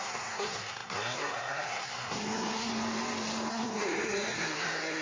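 Mega truck engines revving hard, several clips spliced together. The engine pitch dips and climbs around half a second in, then holds high and steady.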